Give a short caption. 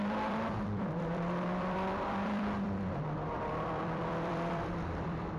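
Mitsubishi Lancer Evolution VIII's turbocharged 2.0-litre four-cylinder engine driven hard, heard loud from inside the cabin.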